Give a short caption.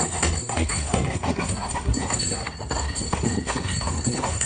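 A carriage horse's hooves clip-clopping at a steady walk, over a steady low rumble from the moving carriage.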